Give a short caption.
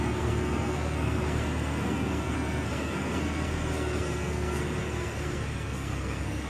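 New Holland Workmaster 75 tractor's diesel engine running steadily as it drags a box blade over the gravel.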